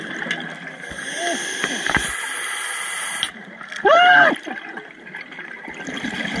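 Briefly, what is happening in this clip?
Scuba diver breathing underwater through a regulator.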